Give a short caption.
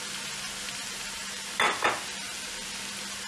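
Sliced mushrooms sizzling in melted butter in a pot.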